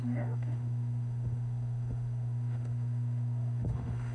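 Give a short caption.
Newly hatched chick peeping.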